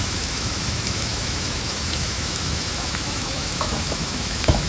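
Sliced onions frying in oil in a large kadai over a wood fire: a steady sizzle, with one sharp knock near the end.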